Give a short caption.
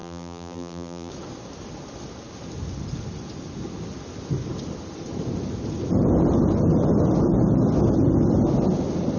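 Rain falling steadily in a thunderstorm.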